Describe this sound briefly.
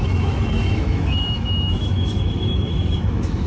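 Steady road traffic noise, a continuous low rumble of passing vehicles.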